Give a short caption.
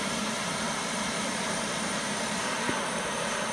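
Handheld gas blowtorch burning steadily, an even continuous hiss.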